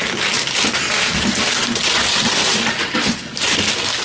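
Plastic mailer bags crinkling and rustling as they are handled and opened, an uneven run of crackles.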